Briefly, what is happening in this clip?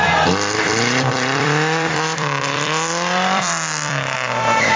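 Lada 2107 rally car's engine revving hard through a hairpin.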